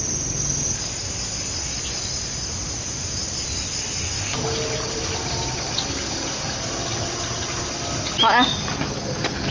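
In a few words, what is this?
rooster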